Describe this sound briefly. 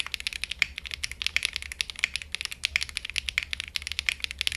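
Rapid, continuous typing on a Zoom TKL custom mechanical keyboard: a gasket-mounted build with Modern Grey switches on a polycarbonate plate, PCB foam, lubed Staebies stabilizers and GMK keycaps.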